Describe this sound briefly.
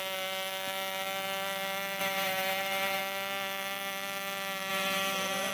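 Norvel .074 two-stroke glow engine of a model plane running steadily, a buzzing drone held at one even pitch.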